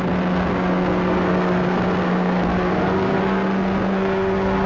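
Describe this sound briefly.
Electric motor and propeller of a depron foam Piper J3 model plane, heard close up with heavy rushing air.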